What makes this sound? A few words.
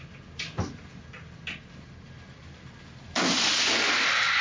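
rifle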